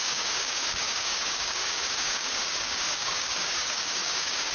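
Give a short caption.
Steady rain, an even hiss with no thunder or single drops standing out.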